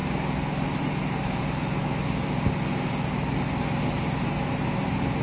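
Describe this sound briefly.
A steady mechanical hum with an even hiss underneath, unchanging throughout.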